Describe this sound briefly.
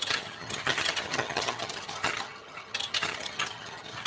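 Marbles and plastic balls rolling and clattering down a plastic marble run's chutes, funnel and curved tracks: a steady stream of clicks and rattling.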